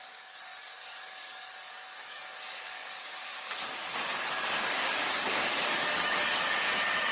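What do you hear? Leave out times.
A container freight train hauled by a JR Freight EF210 electric locomotive passes at speed.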